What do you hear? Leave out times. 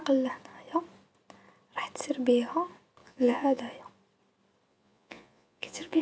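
Speech only: a voice talking French in short phrases, with pauses between them.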